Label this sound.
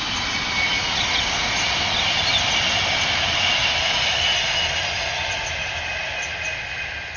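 train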